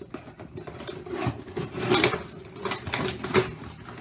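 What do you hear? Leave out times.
Cardboard box and plastic packaging being handled as a toy gumball machine is unpacked: irregular rustling, scraping and knocking.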